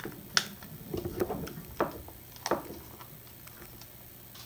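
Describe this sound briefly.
Scattered small plastic clicks and rustles as the hard white cable-wrap insert of Apple EarPods is pushed into its clear plastic case and the case is pressed shut.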